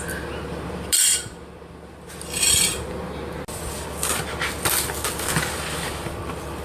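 A metal spoon clinks sharply once against the plate about a second in. Then Hitachi Wrap plastic cling film rustles and crackles in short bursts as it is pulled from the roll and laid over the plate.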